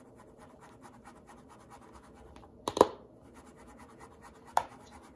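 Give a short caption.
Flour being sifted through a fine stainless-steel mesh sieve shaken over a bowl: a faint, rapid scratchy rustle.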